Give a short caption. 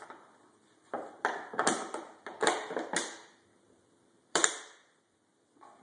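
Rottweiler puppy chewing and mouthing an empty plastic bottle.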